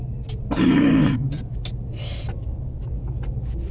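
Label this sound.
sigh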